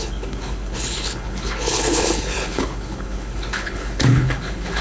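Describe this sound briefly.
A person slurping and chewing hot, spicy instant ramen noodles, with a few short hissy slurps and breaths.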